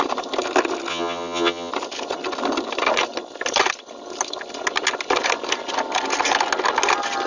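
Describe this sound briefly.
Scattered light clicks, taps and scrapes as large wall tiles are pressed into place and plastic tile spacers and leveling knobs are fitted, fairly quiet, over a faint steady whine.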